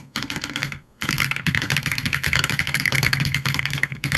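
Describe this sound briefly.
Steady fast typing on a FancyTech Origin 65A mechanical keyboard with lubed Geon Black switches, a gasket-mounted POM plate and ABS keycaps.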